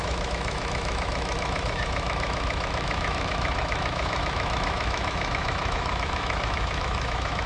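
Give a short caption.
A 1953 Ferguson TEF20's 2.1-litre four-cylinder diesel engine running steadily under load as the tractor pulls a two-furrow mounted plough through the soil.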